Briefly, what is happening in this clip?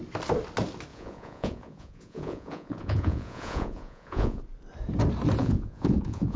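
Irregular knocks, thumps and clatter of furniture and household items being handled and moved during a house clear-out.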